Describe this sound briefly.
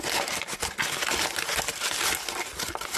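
Brown kraft paper-bag paper being crumpled and scrunched by hand: continuous crinkling and crackling, broken by a few brief pauses.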